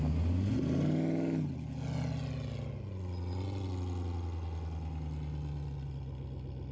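Off-road buggy's engine revving up about a second in, then dropping back sharply and running steadily at low revs as it climbs a steep dirt mound.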